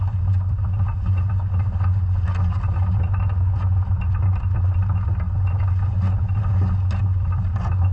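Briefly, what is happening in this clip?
Underwater noise on a towed scallop survey dredge: a steady low engine drone, typical of the towing vessel's engine and propeller carried through the water and tow wire, with scattered irregular clicks and knocks.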